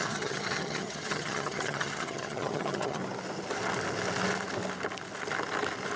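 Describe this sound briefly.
Electric unicycle rolling along a dirt trail: the tyre crunching and crackling over dirt and gravel, under a steady hum from the hub motor.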